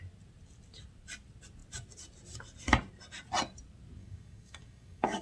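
Kitchen knife cutting Korean radish into thin strips on a wooden cutting board: a few quiet, irregular knocks of the blade meeting the board, the loudest about three seconds in.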